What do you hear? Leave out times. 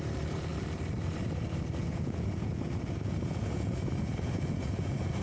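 Motorcycle engine running steadily at cruising speed, mixed with wind noise rushing over the handlebar-mounted microphone.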